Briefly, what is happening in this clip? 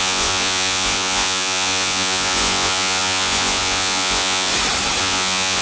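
Steady rushing hiss inside the cabin of a McDonnell Douglas MD-80 taxiing, from its tail-mounted Pratt & Whitney JT8D turbofans at idle.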